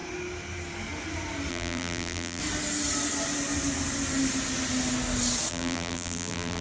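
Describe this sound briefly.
Kintetsu four-car electric train pulling into the station and slowing, growing steadily louder as it nears. Its motor whine falls in pitch as it slows, over the hiss of wheels on the rails.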